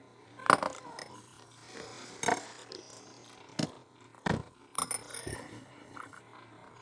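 Metal spoons knocking and clinking against stainless steel bowls of soup, about six times, the loudest about half a second in, amid soft eating sounds.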